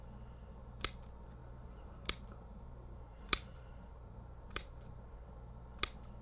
Sound effects > Objects / House appliances
OBJOffc-Blue Snowball Microphone Scissors, Small, Snipping Nicholas Judy TDC
Small scissors snipping.
foley, small, Blue-Snowball, scissors, Blue-brand, snip